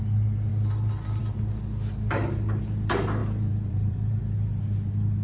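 Two sharp metallic clanks of scrap metal pieces, a little under a second apart, each ringing briefly, over a steady low engine hum.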